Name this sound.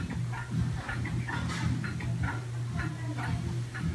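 model train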